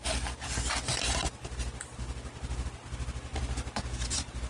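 Light rustling and tapping of a printed card and a cardboard box being handled, a cluster in the first second and a half and a few more near the end, over a faint low hum.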